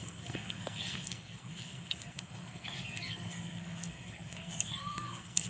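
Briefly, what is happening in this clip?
A few faint bird chirps over a steady low hum, with scattered soft clicks as hands work a small fish free of a fine nylon fishing net.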